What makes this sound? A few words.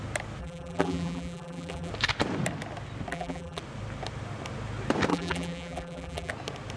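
fireworks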